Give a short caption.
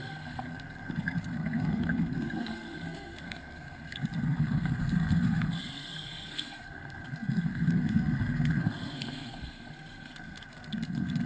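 Underwater, a scuba diver's regulator exhaling, each breath sending out a low, gurgling rumble of bubbles.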